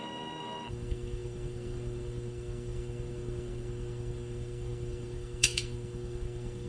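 Low steady hum with a few faint steady tones, which change abruptly about a second in; a single light click comes near the end.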